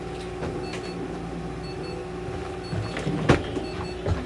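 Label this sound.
medical equipment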